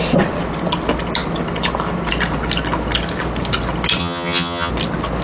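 A person chewing a mouthful of food, with short wet mouth clicks about two a second and one louder click about three and a half seconds in.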